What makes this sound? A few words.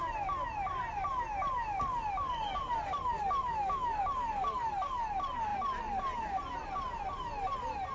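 siren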